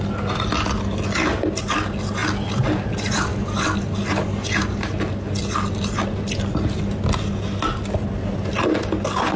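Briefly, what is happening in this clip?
Hard ice being bitten and crunched between the teeth.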